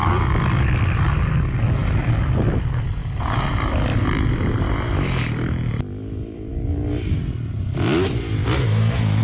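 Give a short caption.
Dirt bike engine being ridden hard: it revs up and backs off over and over, its pitch climbing and dropping several times.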